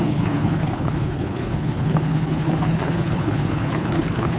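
An engine running steadily with a low hum.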